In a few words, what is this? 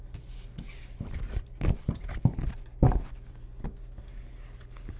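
handling noise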